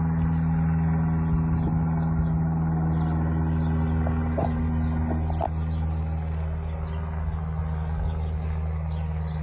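Single-engine light propeller plane droning steadily overhead, easing off a little in the second half as it flies away. A few short sharp chirps sound around the middle.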